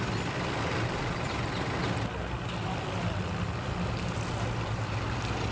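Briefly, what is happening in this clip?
Mercury outboard motor on a Sun Tracker pontoon boat running at low speed.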